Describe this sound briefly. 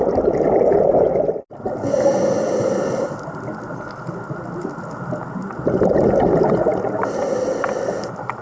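A scuba diver's regulator breathing underwater: a short hissing inhale.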